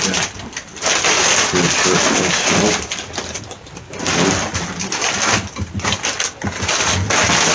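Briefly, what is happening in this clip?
Thin clear plastic wrapping rustling and crinkling in irregular bursts as it is handled and pulled off a replica championship belt.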